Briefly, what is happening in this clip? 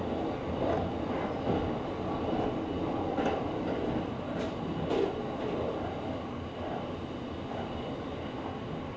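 Kintetsu Series 23000 Ise-Shima Liner electric train running, heard from inside its front passenger cabin.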